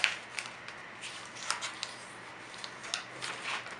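Shiny metallic gift-wrap paper being folded and creased by hand: scattered soft crinkles and rustles.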